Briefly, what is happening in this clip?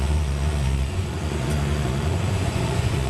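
1950 Chevy pickup's engine idling and being revved up and down several times. The engine drives the air-suspension compressor, which refills the air-ride tank quickly with a little RPM.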